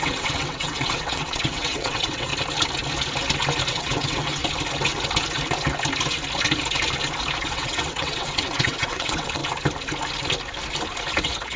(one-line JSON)
{"title": "madonna del lago, water source fountain", "date": "2009-07-15 10:34:00", "description": "a water fountain providing water from a natural water source\nsoundmap international: social ambiences/ listen to the people in & outdoor topographic field recordings", "latitude": "44.12", "longitude": "7.99", "altitude": "1025", "timezone": "Europe/Berlin"}